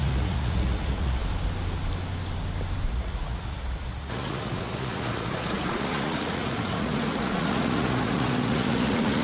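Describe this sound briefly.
Nissan Patrol's V8 engine running as the 4WD drives through a shallow river crossing, with water rushing and splashing around the wheels for most of the time.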